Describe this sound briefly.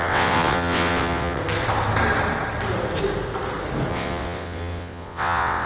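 Table tennis rally: a celluloid-type ping-pong ball clicking sharply off the rubber paddles and the table, back and forth in an irregular rhythm.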